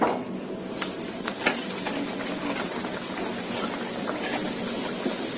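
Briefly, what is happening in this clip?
Puri deep-frying in hot oil in a kadhai, the oil sizzling and bubbling.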